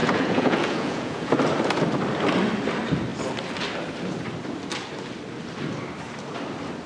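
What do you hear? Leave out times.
A congregation sitting back down in wooden pews.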